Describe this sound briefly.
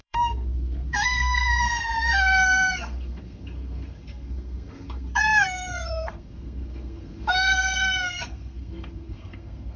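Domestic cat meowing repeatedly: five long, high meows with pauses between them, over a steady low hum.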